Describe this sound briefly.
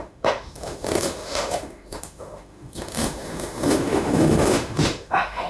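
Plastic shrink wrap on a cardboard box being cut and torn open: irregular crinkling and scratching with a few short clicks.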